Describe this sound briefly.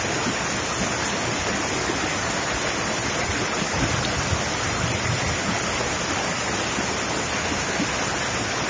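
Small mountain stream cascading over boulders in a rocky bed: a steady, even rush of water.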